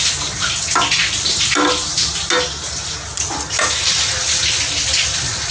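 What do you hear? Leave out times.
A metal spoon stirring pork adobo in a stainless steel pot, clinking and knocking against the pot.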